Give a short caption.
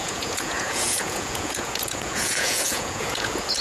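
Close-up eating sounds: chewing and lip-smacking on grilled fish, with small clicks of fingers picking at the flesh, over a faint steady high whine.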